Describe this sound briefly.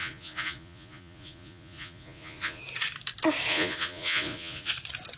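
Small plastic clicks and taps from a toy ice cream truck and its pieces being handled.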